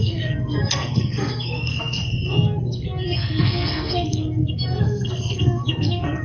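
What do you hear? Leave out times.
Small birds chirping in the background while a knife and forks tap and scrape against a plastic cutting board, with a few sharp clicks, over a steady low hum.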